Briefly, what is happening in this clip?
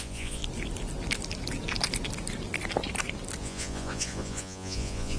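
Kitten chewing on its own paw.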